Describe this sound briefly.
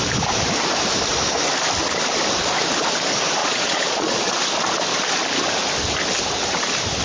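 Shallow river rushing steadily over rocks, with scattered small knocks of footsteps on the stones.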